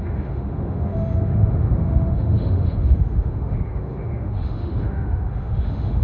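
Garden ambience: several birds chirping faintly with short, quick calls, over a steady low rumble on the phone's microphone.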